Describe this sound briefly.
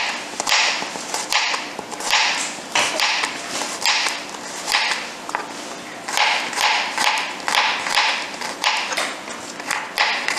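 Kitchen knife slicing garlic cloves on a wooden cutting board.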